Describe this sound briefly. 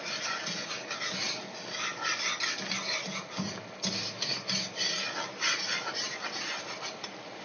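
A whisk stirring and scraping around a pan of sausage gravy, with quick, continuous strokes as milk is worked in and the gravy thickens.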